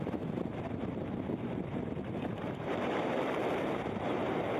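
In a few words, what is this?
wind noise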